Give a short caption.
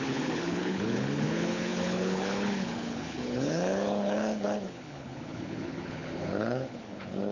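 Off-road 4x4's engine revving hard in repeated surges.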